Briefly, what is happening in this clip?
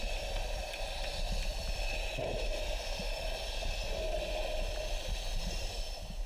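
Underwater water noise picked up by a camera in a waterproof housing.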